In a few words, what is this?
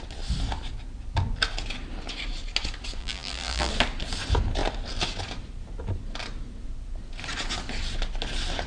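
paper pages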